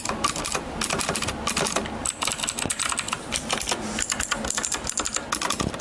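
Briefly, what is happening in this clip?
Typing on a Zebronics Max Pro mechanical keyboard with Outemu blue clicky switches.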